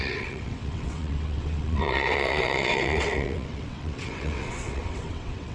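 A woman breathing through a yoga flow, with a strong, breathy exhale about one and a half seconds in and fainter breaths around it.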